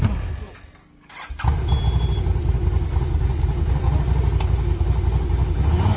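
Rally side-by-side buggy's engine running with a fast, pulsing idle, then revved several times near the end, its pitch rising and falling. It has just been got going after refusing to start, which the crew puts down to a flooded engine.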